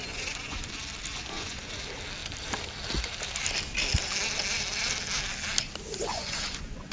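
Baitcasting reel cranked steadily on a retrieve: a faint whirring buzz with a few light ticks.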